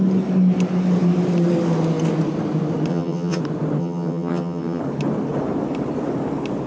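A road bike rolling over wet city asphalt, heard close up: tyre and road noise under a low hum that slowly drops in pitch and fades. A scattered handful of small sharp clicks sits on top.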